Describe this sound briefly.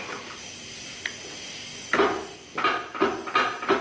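Manual locking hub on a Dana 60 front axle being worked by hand: a few scattered clicks.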